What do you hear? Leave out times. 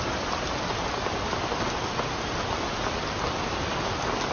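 Steady rain falling on trees: an even, unbroken hiss dotted with countless fine drop ticks.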